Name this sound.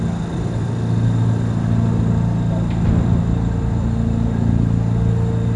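railcar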